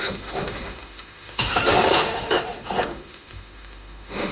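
Metal spatula scraping and stirring noodles across the bottom of a bare steel wok, lifting off the charred bits. It comes in bursts, loudest about two seconds in, with another scrape near the end.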